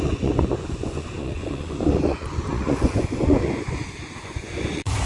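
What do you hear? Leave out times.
Wind buffeting the microphone in uneven low rumbles.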